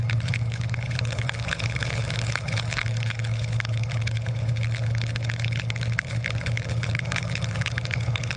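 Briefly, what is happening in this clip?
Harley-Davidson Breakout's V-twin engine running steadily while riding at road speed, under a dense hiss of rain and wind on the microphone.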